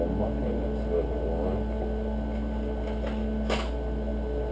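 A steady electrical hum, with a single sharp metal click about three and a half seconds in as tools are handled in an open steel tool-chest drawer.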